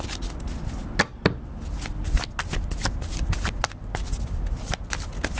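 A deck of tarot or oracle cards being shuffled by hand: a quick, irregular run of card snaps and flicks.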